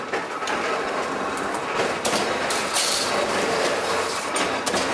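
Old mechanical guillotine shear for sheet metal running: a loud, dense mechanical racket with irregular clanks and knocks.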